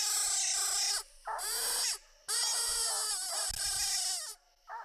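Treeing Walker hound pup bawling at the tree where she has treed, in long, drawn-out, wavering howls with short breaks between them. Shorter barks start up near the end.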